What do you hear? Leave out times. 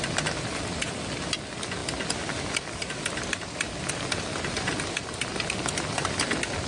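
Portable butane cartridge stove burning steadily under an aluminium pot, with many irregular sharp taps over the burner noise as the food is stirred.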